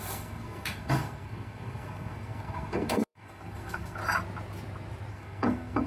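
Light knocks and clinks of cookware handling over a steady low hum, with a brief gap in the sound about three and a half seconds in.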